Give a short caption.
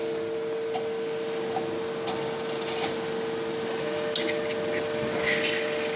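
Automated clinical laboratory analyzer running.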